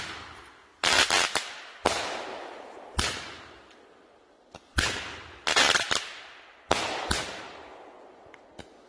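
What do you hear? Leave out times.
Two 5-shot Roman candles firing together.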